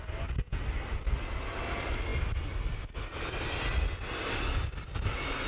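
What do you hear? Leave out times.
Airbus A380 jet engines running loudly as the airliner rolls along a wet runway: a deep, unsteady rumble with a fainter high rushing layer above it.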